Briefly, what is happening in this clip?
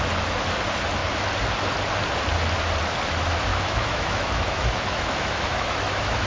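Elbow River flowing fast and shallow over a gravel and cobble bed: a steady rush of moving water.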